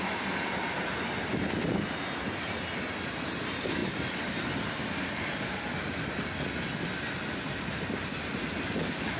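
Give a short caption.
Freight train cars rolling past at close range, wheels clattering steadily over the rail joints, with a steady high-pitched wheel squeal running through the rumble.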